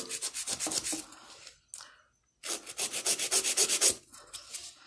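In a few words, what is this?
nail file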